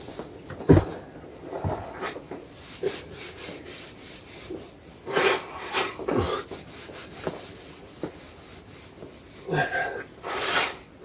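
Towel rubbed over wet hair, soft rustling in short bursts, with one low knock about half a second in.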